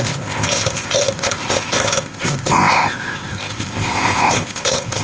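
A knife slitting open a conger eel on a wooden cutting board, with a run of small clicks, scrapes and tearing sounds as the blade cuts through the flesh and touches the board. One louder short sound comes about three seconds in.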